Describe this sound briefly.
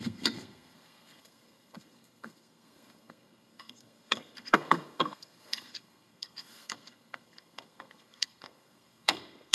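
Metal knocks as the rusty rear brake drum is worked off.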